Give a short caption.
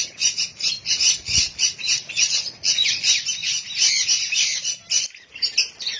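Mixed flock of small parrots, sun conures and lovebirds, squawking and chattering.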